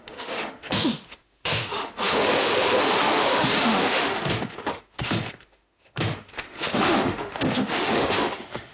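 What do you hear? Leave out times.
Foley fight-scene effects: a dense run of thuds, slams and breaking crashes.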